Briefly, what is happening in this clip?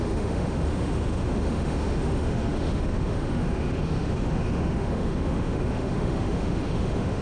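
Steady jet whine and rumble from an Airbus A320neo airliner during pushback.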